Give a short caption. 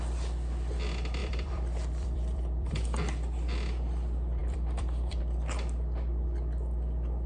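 Plastic water bottle crackling and creaking in the hand as it is picked up and drunk from, in scattered short clicks over a steady low hum.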